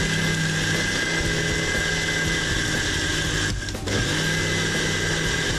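Electric countertop blender motor running steadily while it blends a banana, milk and cocoa smoothie. It dips briefly about three and a half seconds in, then runs on.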